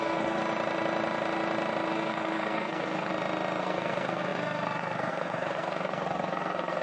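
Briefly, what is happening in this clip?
Modified Miele toy washing machine running, its small electric motor giving a steady whine as it turns the water-filled drum.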